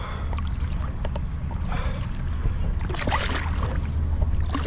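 Water sloshing and splashing as a large tarpon is lowered by hand into shallow pond water, with the biggest splash about two and a half seconds in. A steady low rumble of wind on the microphone runs underneath.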